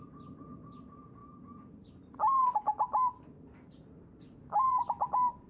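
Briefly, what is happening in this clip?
White zebra dove (perkutut) cooing.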